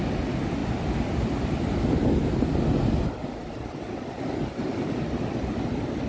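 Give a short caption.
Steady low rush of beach ambience, surf and wind noise.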